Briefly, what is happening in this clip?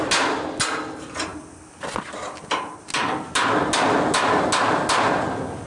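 Hammer blows on a steel punch driven against a broken steel ramp tab on a trailer frame.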